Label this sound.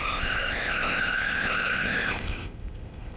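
RC car motor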